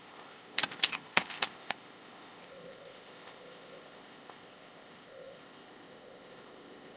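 A quick run of about six sharp metallic clicks about half a second in, typical of an air rifle's bolt being cycled to reload after a missed shot. Faint low cooing of spotted doves comes now and then.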